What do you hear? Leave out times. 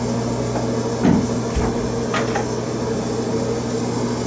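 Steady ventilation hum in a small tiled bathroom.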